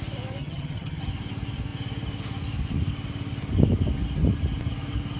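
A small motor running with a steady, rapid low putter, swelling louder twice about three and a half seconds in.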